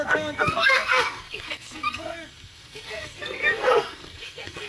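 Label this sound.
dog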